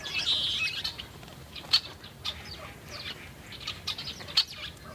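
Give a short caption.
A flock of small birds at a seed feeder: many short, high chirps and wing flutters.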